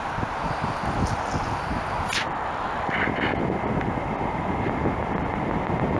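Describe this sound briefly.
Wind buffeting the camera microphone in low, rumbling gusts over a steady hiss.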